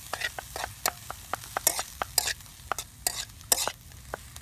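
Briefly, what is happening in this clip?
Metal spoon stirring small shrimp in a steel wok, with quick, irregular clinks and scrapes of spoon on pan over a light sizzle of frying.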